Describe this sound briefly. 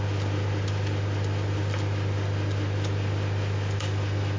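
Steady low hum.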